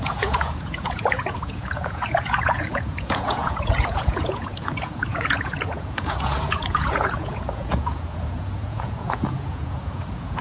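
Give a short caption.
Kayak paddle strokes in calm lake water: scattered drips, trickles and small splashes as the blades dip and lift.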